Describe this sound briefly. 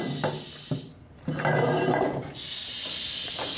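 Clattering and clinking of small hard objects in several separate bursts.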